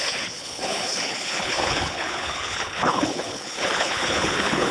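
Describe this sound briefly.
Snowboard sliding down spring snow: a continuous scraping hiss that swells and fades with each turn, with wind buffeting the microphone.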